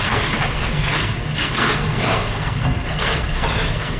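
A kitchen cabinet being wiped down by hand: several short rubbing strokes of a cloth on the cabinet doors, the loudest a little past the middle, over a steady background hiss.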